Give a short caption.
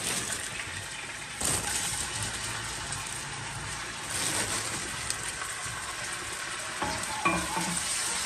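Chopped vegetables sizzling steadily as they fry in oil in a stainless-steel pan, stirred with a wooden spoon.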